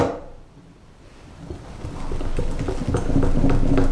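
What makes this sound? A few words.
whisk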